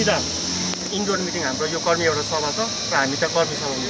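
A voice speaking over a steady high-pitched hiss.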